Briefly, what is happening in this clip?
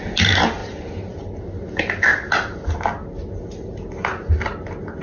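Small plastic pot and its lid clicking and tapping in the hands as it is forced shut: the lid is hard to close.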